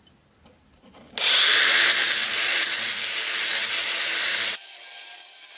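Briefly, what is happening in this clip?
Cordless angle grinder with an abrasive disc.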